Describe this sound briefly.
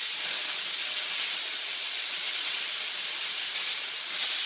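Steam wands of a Wega Atlas two-group espresso machine blowing off steam with a steady hiss.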